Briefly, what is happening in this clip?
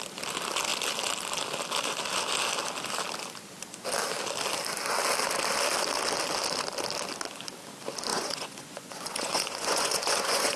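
Tissue paper being crinkled and rubbed by hand.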